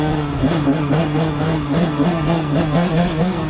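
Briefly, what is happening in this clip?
1999 Honda CR125R's 125 cc two-stroke single-cylinder engine running under way, its pitch rising and falling with the throttle.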